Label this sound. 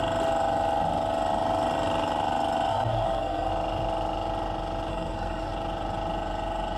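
machine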